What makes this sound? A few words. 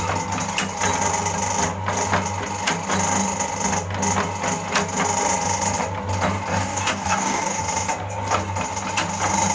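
tablet press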